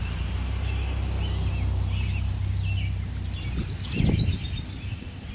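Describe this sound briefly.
Outdoor pond-side ambience: small birds chirping and twittering over a low steady rumble.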